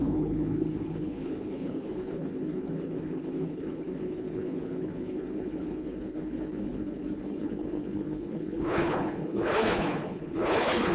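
2016 Suzuki GSX-R600's inline-four breathing through an aftermarket full-system exhaust, freshly started and idling high, settling down about half a second in. Near the end it is revved four times in quick succession, each rev rising and falling.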